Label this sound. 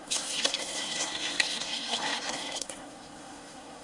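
liquid pouring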